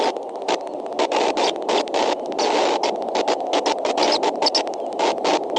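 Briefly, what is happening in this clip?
Steady static-like hiss and rushing noise on a live nest-cam audio feed, repeatedly breaking up in rapid brief dropouts.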